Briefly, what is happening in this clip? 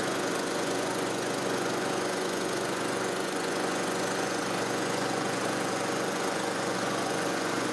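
A boat engine idling with a steady, even drone.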